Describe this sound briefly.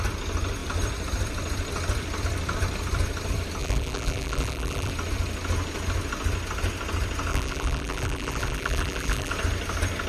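Swaraj 834 XM tractor's three-cylinder diesel engine idling steadily up close, with a regular low throb.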